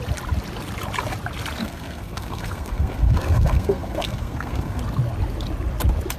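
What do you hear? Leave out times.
Small waves lapping and splashing against the rocks at the water's edge, with scattered low thumps and light clicks.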